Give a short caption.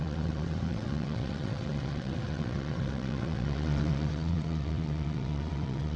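Heavy diesel engines of asphalt-paving machinery (paver and road rollers) running in a steady drone.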